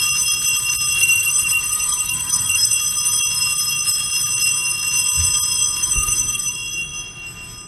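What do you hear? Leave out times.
Altar bells rung continuously in a bright, high, sustained ringing during the blessing with the monstrance at Benediction.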